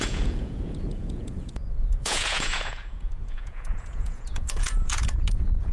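Several shots from a suppressed Anschütz 1782 bolt-action rifle in .308 Winchester, each a sharp crack with a short echoing tail: one right at the start, the loudest about two seconds in, another near the end.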